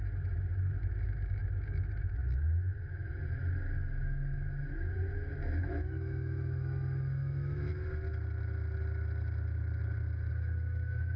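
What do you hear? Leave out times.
Evinrude E-TEC 150 HO two-stroke outboard motor running steadily at low speed.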